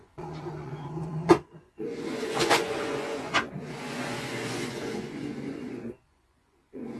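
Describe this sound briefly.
Cricut Explore 3 cutting machine's motors whirring as the rollers draw in a sheet of Smart Vinyl and measure its length. The motor sound comes in several runs separated by short, abrupt gaps, with a few clicks.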